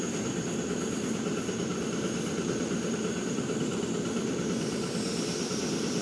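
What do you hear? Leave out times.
ET2M electric multiple unit standing at the platform, its on-board equipment running with a steady hum and a faint high whine.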